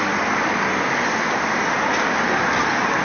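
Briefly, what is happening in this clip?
Steady city street noise dominated by road traffic, a continuous rumble and hiss of passing vehicles.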